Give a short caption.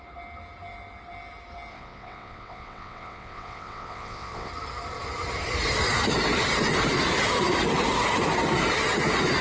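Japanese railway level-crossing alarm ringing steadily while the barriers are down.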